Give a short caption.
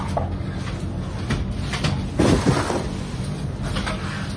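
The metal frame and springs of a round mini trampoline knocking and rattling as it is handled.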